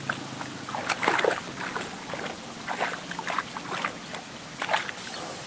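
Dog wading and splashing in shallow pond water: a few faint, irregular splashes and sloshes that stop about five seconds in.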